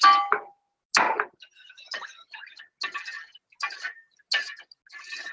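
Light taps and clinks of a utensil against cookware, about one or two a second and unevenly spaced. A few of them ring briefly.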